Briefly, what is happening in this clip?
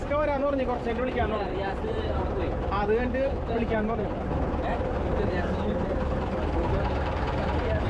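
A boat engine running steadily, a constant low drone with a steady hum, while people talk over it.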